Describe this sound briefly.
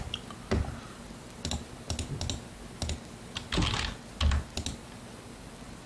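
Computer keyboard typing: scattered, irregular key clicks with a few soft thumps, as numbers are keyed into a calculator.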